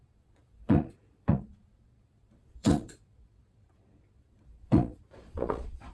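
23 g steel-tip darts thudding one after another into a bristle dartboard: short, sharp knocks, each a second or two apart, with quiet between the throws.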